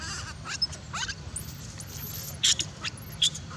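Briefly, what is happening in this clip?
Baby macaque giving many short, high-pitched squeals and cries, some rising and falling in pitch.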